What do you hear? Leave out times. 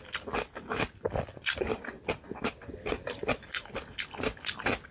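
Close-miked chewing of crunchy raw ampalaya (bitter gourd) salad.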